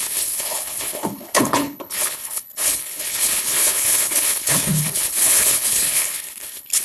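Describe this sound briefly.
Clear plastic packaging bag crinkling as a small desktop speaker is pulled out of it and handled. A few short knocks are heard as the speaker is moved and set down.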